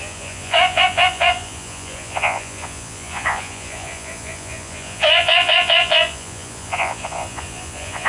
青蛙ㄚ 婆的家, Puli Township - Frog chirping
Frog calls, Small ecological pool
Zoom H2n MS+XY